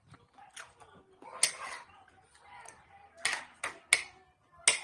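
Table noise while eating shellfish: seashells and a utensil clicking against dishes, about five sharp clicks at uneven intervals, most of them in the second half.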